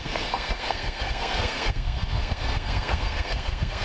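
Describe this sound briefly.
Steel train wheel rolling on the rail at speed, heard from right beside the wheel: a loud, continuous rumble with irregular clacks.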